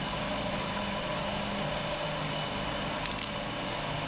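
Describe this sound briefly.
A steady room hum.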